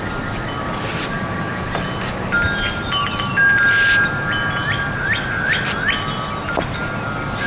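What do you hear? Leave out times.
Wind chimes ringing faintly, several different tones struck now and then and left to ring on, overlapping one another.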